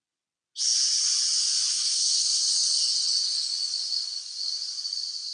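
A person breathing out in one long, steady 'sss' hiss through the teeth, a controlled exhale in a diaphragm breath-control exercise for singing. It starts abruptly about half a second in and slowly fades over the rest of the breath.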